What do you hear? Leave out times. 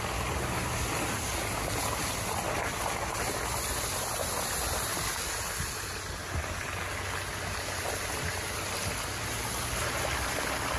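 Mud-terrain tires of a lifted Toyota Tundra running through slush: a steady wet hiss of slush thrown off the tread. Wind blows on the microphone held out of the moving truck.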